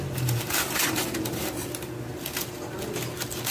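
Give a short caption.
Aluminium foil covering a pan crinkling and rustling in irregular bursts as it is handled.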